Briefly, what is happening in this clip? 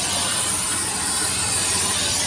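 Oxy-fuel gas cutting torch hissing steadily as its flame cuts steel, with a steady low hum underneath.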